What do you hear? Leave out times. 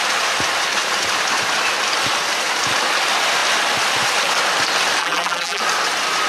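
Pool water sloshing and splashing steadily as a polar bear swims and pushes a floating blue plastic tank around.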